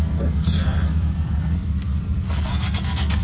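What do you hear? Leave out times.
Royal Enfield Himalayan 411's single-cylinder engine running just after start-up, with a metallic grinding-like rattle on starting that points to a fault.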